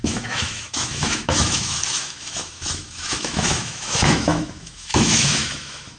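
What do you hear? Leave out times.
Tissue paper rustling and crinkling as a sneaker is unwrapped and lifted out of a cardboard shoebox, with a few sharp knocks among the handling.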